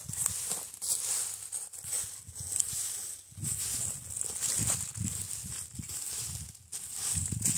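Long-handled tined hook scraping and dragging dry grass and straw over the soil in irregular strokes, with dry rustling, over a steady high-pitched hiss.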